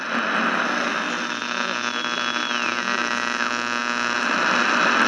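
Electrical hum and static hiss of an old television set switching on, with a thin tone that glides down in pitch about one and a half to three and a half seconds in; the static grows louder towards the end.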